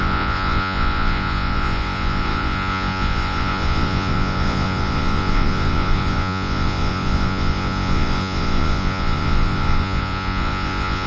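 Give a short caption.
Motorboat under way, its engine running steadily with a constant whine, over wind and water rushing past.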